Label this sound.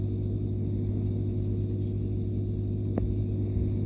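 hum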